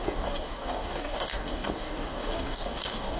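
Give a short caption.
Close-up chewing of a mouthful of Nongshim Chapaghetti black-bean instant noodles, with irregular wet mouth clicks and smacks. A low steady hum sits underneath.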